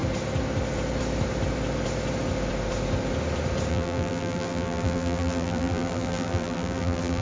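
Steady, loud mechanical drone with a hum and a constant hiss, like an engine running without a break.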